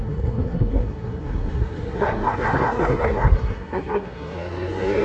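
A car running with steady road noise, and a dog barking in a quick run of short, yelping barks from about two seconds in.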